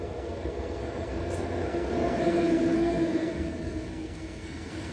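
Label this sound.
freight train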